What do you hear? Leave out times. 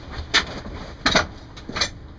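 Workbench handling noise.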